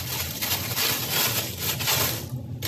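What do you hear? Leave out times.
Clear plastic wrapping crinkling and rustling as it is handled and pulled open.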